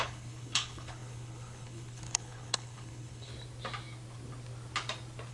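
Scattered light clicks and taps of small plastic toys being handled: a toy hairbrush and a Littlest Pet Shop figure knocking against a plastic playset, a few seconds apart. A steady low hum runs underneath.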